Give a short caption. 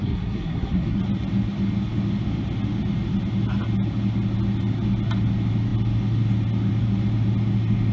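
Cabin noise of a Boeing 777-300ER taxiing after landing, its GE90 engines running at idle.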